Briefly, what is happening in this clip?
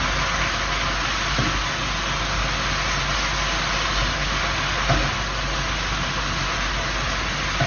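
Vegetables stir-frying in a wok over a high gas flame: a steady sizzle, with a few short knocks as they are stirred and tossed with a wooden spatula.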